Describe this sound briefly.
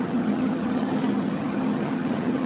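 Steady low hum and rumble of a JR Kyushu 883 series electric train standing at the platform. A few short hissy sounds come through over it.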